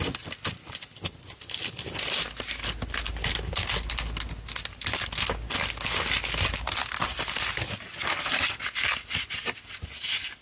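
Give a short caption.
Plastic packaging crinkling and rustling as hands handle and fold bags, bubble wrap and a mailer on a desk. It goes in fits and starts.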